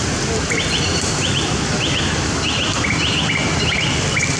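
A bird calling in the background: short rising chirps in pairs, repeated two or three times a second, starting about a second in, over a steady low outdoor rumble.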